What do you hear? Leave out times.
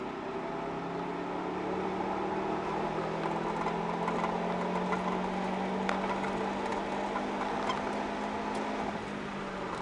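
Subaru Impreza WRX's turbocharged flat-four engine and Invidia cat-back exhaust heard from inside the cabin at track pace.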